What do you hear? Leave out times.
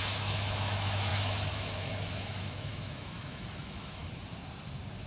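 RAF C-130J Hercules turboprop transport, its four Rolls-Royce AE 2100 turboprops and six-blade propellers running as it rolls along the runway. A steady low propeller drone sits under a high turbine whine.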